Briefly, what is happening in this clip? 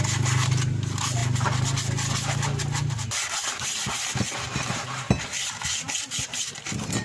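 Continuous hand rubbing and scraping on a car's rear drum-brake parts, the brake drum and shoes, as they are cleaned: a rough, scratchy noise made of many small scrapes.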